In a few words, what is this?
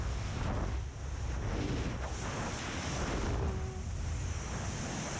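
wind noise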